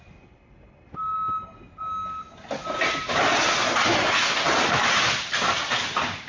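Three short warning beeps from a forklift, then a stack of wooden pallets toppling from a high rack and crashing to the floor in a long clattering pile-up of many knocks that lasts about four seconds.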